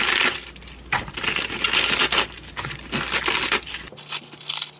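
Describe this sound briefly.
Crisp iceberg lettuce being torn apart by hand and handled in a plastic bowl and salad spinner: a long run of sharp crackling, tearing and crinkling bursts.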